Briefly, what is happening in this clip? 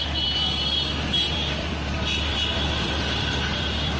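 Street traffic noise with vehicle horns honking several times over a steady low rumble.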